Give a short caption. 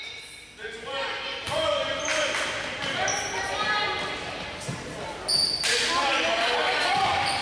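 Basketball dribbled and bounced on a hardwood gym floor during a game, with shouting voices of players and spectators echoing in a large hall.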